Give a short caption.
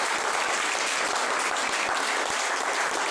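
Audience applause: many people clapping at once, steady and loud.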